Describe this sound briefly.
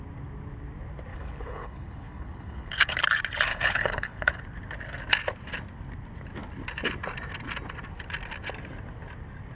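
Hemlock branches and twigs crackling, snapping and scraping as a climber pushes through them.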